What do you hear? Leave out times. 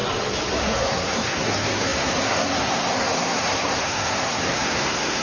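Steady rushing noise of water flowing through a boat ride's channel, with faint low tones underneath.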